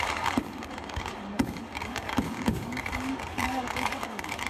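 Fireworks going off: several sharp bangs at irregular intervals, the loudest about a second, one and a half, two and a half and four and a half seconds in, with a dense crackle of smaller reports between them.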